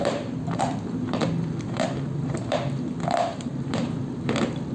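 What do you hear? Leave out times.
Dry crunching as a hard grey-white piece of koksol is bitten and chewed.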